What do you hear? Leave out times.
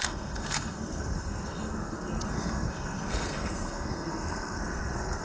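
Steady insect chorus outdoors, a continuous high-pitched buzz, over a low rumble.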